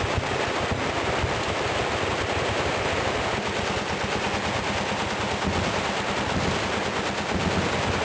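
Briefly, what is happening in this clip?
Many machine guns firing full-auto at once, their bursts overlapping into a continuous roll of gunfire.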